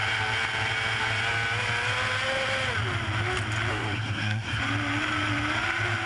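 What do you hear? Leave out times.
Wingless 600 micro sprint car's 600cc motorcycle engine at racing speed, heard from on board the car. The engine pitch climbs steadily down each straight and drops sharply into each turn, over and over, lap after lap.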